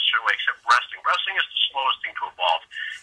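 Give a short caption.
Speech only: a man talking at length over a telephone line, the voice thin and cut off at the top, with only short pauses.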